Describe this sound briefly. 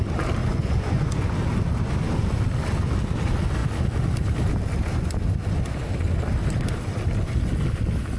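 Mountain bike riding down a rough trail: wind rushing over the camera microphone, with knocks and rattles from the bike early on.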